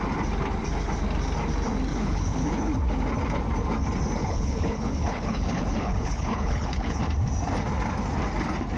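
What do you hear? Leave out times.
Diesel tractor engine running steadily under load while pulling a rotary tiller, with the tiller's blades churning dry soil in a dense, continuous mechanical clatter.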